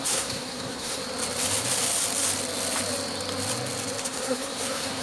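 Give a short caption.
A cluster of honeybees buzzing steadily as they are handled and scooped into a log hive.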